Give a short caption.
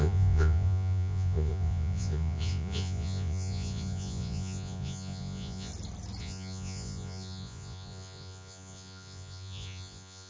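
Mineral spirits pouring and gurgling out of a metal can into a drained gearbox.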